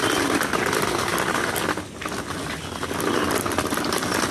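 Small wheels of a hand-pulled cart rattling over a paved path, a dense clatter of fast clicks that starts suddenly and eases for a moment about two seconds in; the wheels are called really noisy.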